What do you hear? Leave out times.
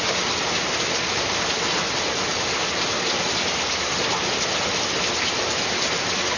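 Steady rain shower falling on trees and leaf-covered ground, an even hiss of raindrops that holds unchanged throughout.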